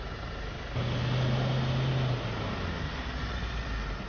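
Ford Ranger's engine running under load as the bogged ute is winched up out of a creek hole, its steady low note growing louder about a second in and easing off after about two and a half seconds.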